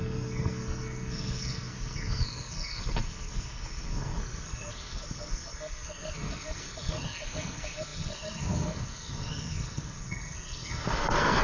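Birds chirping over a low background of outdoor noise, with a faint run of quick ticks midway. About ten and a half seconds in, a louder rushing noise comes in, in step with paddling the kayak through the river current.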